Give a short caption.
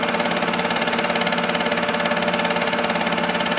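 Film-loop projector running steadily: an even mechanical whir with a constant hum, unchanging throughout.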